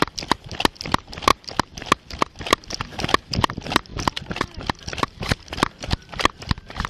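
Running footsteps of a police officer on pavement, picked up by his body-worn camera: quick, even footfalls, about three a second.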